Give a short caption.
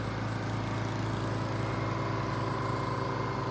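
Frick circular sawmill running, engine-driven.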